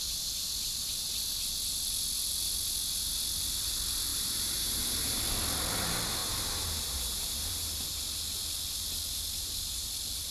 挖仔尾自然生態公園, Bali District - In the entrance to the park
In the entrance to the park, Cicadas cry, Traffic Sound, hot weather
Sony PCM D50+ Soundman OKM II..